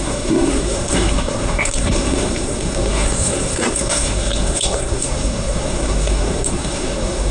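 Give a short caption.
Close-miked mouth sounds of someone eating yogurt off a metal spoon: soft wet smacks and swallows, with a few sharp clicks of the spoon.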